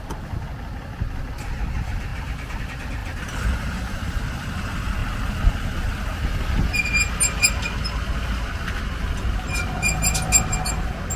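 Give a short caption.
Low, steady rumble of road traffic and vehicle engines running.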